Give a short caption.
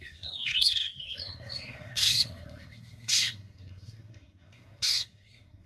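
Oriental magpie-robin singing in a combative mood: quick whistled notes broken by about six loud, harsh rasping notes (the fanciers' 'tembakan', or shots).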